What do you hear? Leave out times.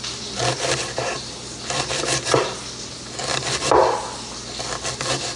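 Kitchen knife slicing through an onion and knocking on a wooden cutting board: a few separate, unevenly spaced strokes.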